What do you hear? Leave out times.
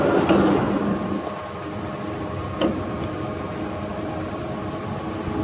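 Metal lathe running and cutting a thread in a C45 steel bar, a steady machine hum with gear whine.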